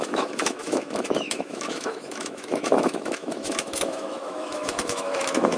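Irregular metallic clicks and clinks of a socket wrench being worked on the motorcycle's rear shock and swing-arm bolts to loosen them.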